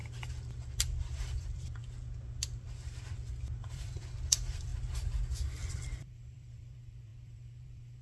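Screwdriver working on the small screws of a chainsaw carburetor's diaphragm cover: faint scraping with a few sharp metal clicks, over a low steady hum. The handling noise stops about five and a half seconds in.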